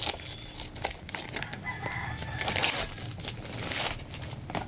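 Silver metallic gift wrap crinkling and tearing as it is pulled off a box, with a rooster crowing in the background about two seconds in.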